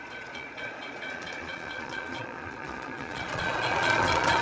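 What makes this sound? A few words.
model train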